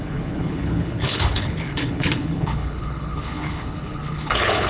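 Sharp clicks and knocks of a plastic salt container and a glass handled over a stainless steel sink, a few of them between one and two seconds in, then a steady hiss sets in near the end as salt is poured from the glass into the drain.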